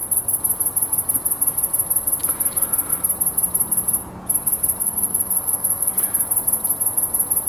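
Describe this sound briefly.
Male great green bush cricket stridulating, singing to attract a female.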